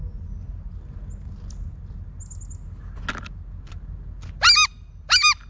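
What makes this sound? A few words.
blue jay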